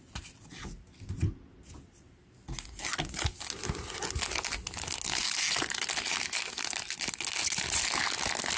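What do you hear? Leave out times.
Trading card packs being torn open and their wrappers crinkled by hand.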